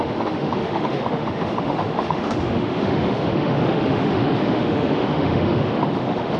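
Rushing white water of a mountain torrent, a steady noise throughout, with hooves clopping on a wooden log bridge during the first few seconds.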